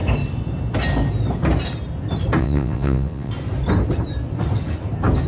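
Narrow-gauge railway carriage rolling slowly over the track: a steady low rumble with irregular sharp clanks and knocks as the wheels cross rail joints and pointwork, and a few faint, brief squeals.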